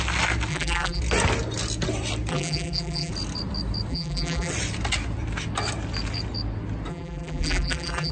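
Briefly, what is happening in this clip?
Yeti mountain bike being ridden in trials practice: repeated short runs of rapid ticking from the rear freehub as the pedals are ratcheted, with occasional knocks and scrapes from the tyres and frame as the bike hops and lands.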